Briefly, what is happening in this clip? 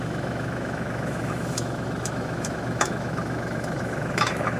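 Compact tractor's diesel engine running steadily at idle, with a few sharp metal clinks.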